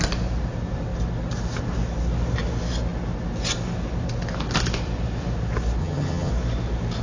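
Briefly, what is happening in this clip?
Metal cookie scoop scraping dough out of a stainless steel mixing bowl, with scattered sharp clicks as the scoop's release lever snaps and dough is dropped onto a sheet pan, over a steady low hum.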